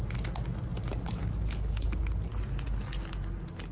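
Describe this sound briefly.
A Pomeranian crinkling a clear plastic bag with its nose and paws and biting at treat sticks.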